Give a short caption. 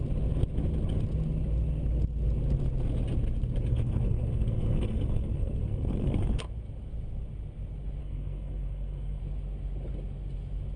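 Ford Raptor pickup's engine and tyre noise heard from inside the cab on a rough dirt trail, the engine note rising and falling with the throttle.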